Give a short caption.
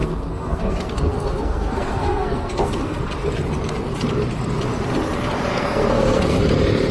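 Street traffic heard from a moving bicycle, with low wind rumble on the microphone and scattered light clicking.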